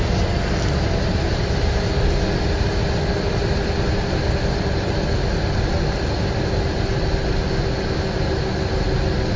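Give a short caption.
Steady low rumble inside the cabin of an Airbus A321 jet as it taxis with its engines at idle, with a faint steady hum over it.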